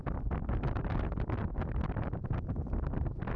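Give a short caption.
Racehorses galloping on turf, their hoofbeats heard from the saddle as a dense run of thuds under heavy wind rumble on the microphone.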